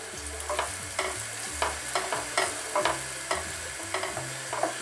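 Wooden spoon stirring tomato sauce in a pot, with irregular soft scrapes and knocks against the pot over the steady sizzle of the sauce cooking in hot oil.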